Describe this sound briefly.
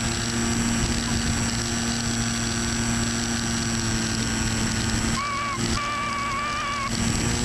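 Easystar 2 RC plane's electric motor and pusher propeller, heard from the onboard camera.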